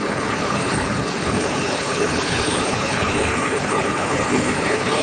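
Steady aircraft engine noise, an even continuous rumble at an unchanging level.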